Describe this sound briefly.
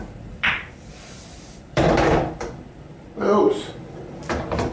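Pool shot.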